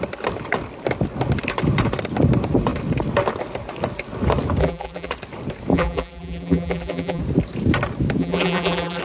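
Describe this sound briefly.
Plastic balls rolling one after another down plastic gutter channels, a running rattle full of small clicks and knocks.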